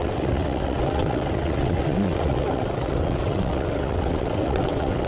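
Car engine and tyre noise, a steady rumble as the car drives over a muddy, rough road, with a few faint knocks.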